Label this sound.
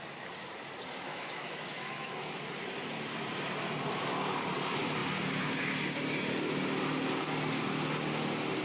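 vehicle engine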